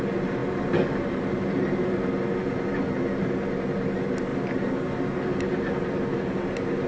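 Flatbed tow truck's engine running steadily, driving the winch that pulls a car up the tilted bed. A single knock sounds about half a second in, with a few light clicks later.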